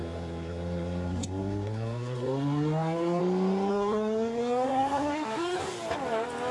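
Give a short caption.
Nissan Skyline R34's straight-six with a straight-piped exhaust, heard from inside the cabin. The engine revs hard through the gears in several rising pulls, and between the pulls the exhaust gives rapid runs of pops and crackles.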